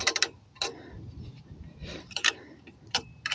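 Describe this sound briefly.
Irregular light clicks and taps from the weather station's mounting clamp and sensor arm being handled and turned by hand on a metal conduit mast.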